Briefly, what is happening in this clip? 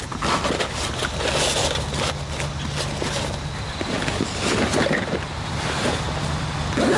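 Fabric gear cases being handled by hand: rustling and scraping of canvas, with irregular clicks and knocks as a gas canister and other gear are taken out and set down.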